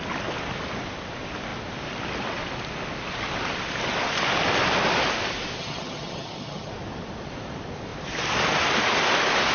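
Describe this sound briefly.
Small waves breaking and washing up a sandy beach in three surges of surf.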